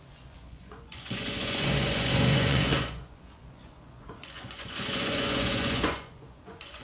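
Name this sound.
sewing machine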